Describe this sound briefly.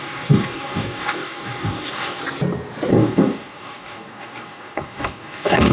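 A few scattered knocks and thumps.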